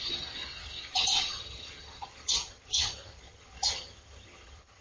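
Four faint, short clicks of a computer mouse, spread over a few seconds; otherwise near silence.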